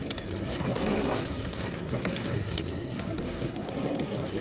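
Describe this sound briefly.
Wind buffeting the microphone of a helmet camera and skis sliding through deep powder snow: a steady noise that swells and dips, with a few brief knocks.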